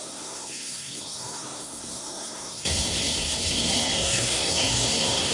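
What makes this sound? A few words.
gas hiss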